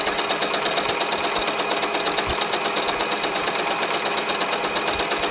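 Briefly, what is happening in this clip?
Electric household sewing machine running at a steady speed, its needle stitching continuously along folded bias tape in a fast, even rhythm without a pause.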